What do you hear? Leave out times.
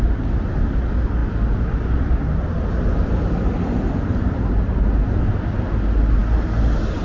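Steady city road traffic noise: cars running along a multi-lane road with a continuous low rumble.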